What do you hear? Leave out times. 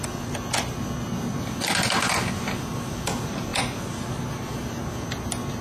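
Light plastic clicks and taps from hands working the fiber holders and clamps of a Fitel S177 fusion splicer.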